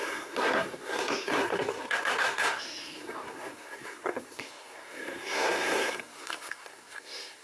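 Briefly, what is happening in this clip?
Plastic toy laptop handled on a wooden table.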